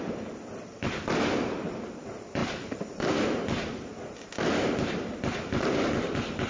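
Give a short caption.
A 72-shot fireworks cake firing straight up in rapid succession: a continuous barrage of launches and bursts.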